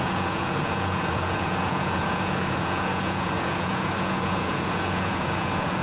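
Steady background noise with a constant low hum and no distinct events.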